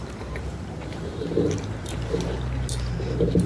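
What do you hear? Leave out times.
Close-miked chewing and the soft, wet squish of fingers mixing rice on metal plates, with many small scattered clicks over a faint low hum.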